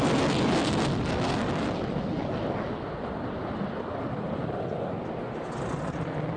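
Twin General Electric F110 turbofans of an F-14B Tomcat in afterburner: loud, crackling jet noise that loses its high end and softens about two seconds in as the jet pulls away.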